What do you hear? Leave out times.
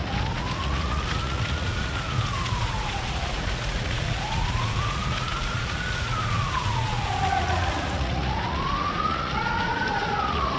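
Emergency vehicle siren wailing.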